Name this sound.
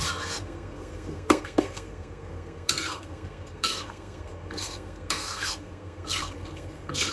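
stirring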